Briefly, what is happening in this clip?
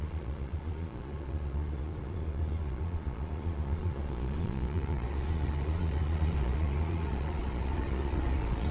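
Trenitalia D445 diesel locomotive hauling an Intercity train as it approaches, its engine rumble and hum growing steadily louder as it nears.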